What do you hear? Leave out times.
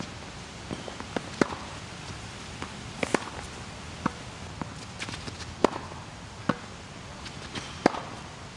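Tennis balls struck by a racket and bouncing on a hard court during a groundstroke rally.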